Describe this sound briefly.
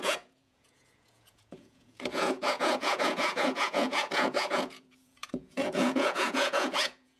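A round file rasping back and forth along the edges of a rectangular cutout in a metal switch-box cover plate, deburring the rough edges left by a cutoff wheel.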